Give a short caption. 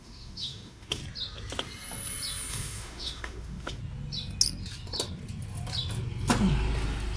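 Small birds chirping repeatedly over a series of knocks and clunks as a car battery is set down into its metal tray and its cable terminals are fitted.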